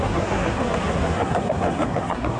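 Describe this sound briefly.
Articulated low-floor trams running on street track, their wheels clattering rhythmically over the rails, with street traffic noise around them.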